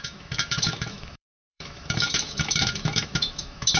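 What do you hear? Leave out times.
Popcorn kernels popping rapidly in hot oil in a covered pot: dense, irregular pops, with kernels clinking against the lid.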